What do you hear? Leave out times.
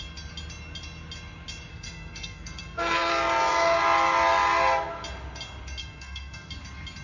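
Nathan K5LA five-chime horn of an Amtrak P42DC diesel locomotive sounding as the train approaches a grade crossing.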